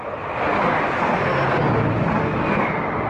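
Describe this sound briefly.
Passenger train passing the platform without stopping.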